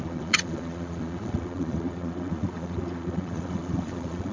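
Steady road and engine rumble inside a moving car's cabin. Two sharp clicks near the start come from a small juice container being handled.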